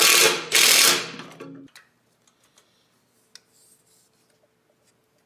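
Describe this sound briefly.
Ratchet wrench clicking in short back-and-forth strokes as bolts are tightened.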